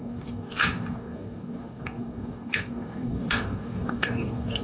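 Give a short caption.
Lid of a white matte Zippo regular windproof lighter being flicked open and snapped shut over and over: about ten sharp metallic clicks at uneven intervals, some coming in quick pairs.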